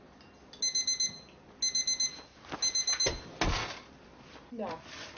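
Oven timer on an electric range beeping: three quick bursts of rapid high beeps about a second apart, the alert that the food is done. A low thump follows just after the third burst, and a short voice sound comes near the end.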